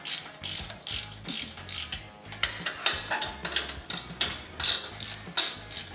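Hand socket ratchet clicking in quick back-and-forth strokes, loosening the exhaust flange mounting bolts.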